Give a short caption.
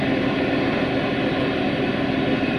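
Steady drone of a diesel railway engine idling close by, with a constant low hum that does not change.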